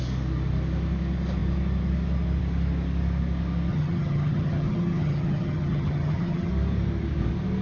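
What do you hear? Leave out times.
KiHa 120 diesel railcar running, heard from the driver's cab.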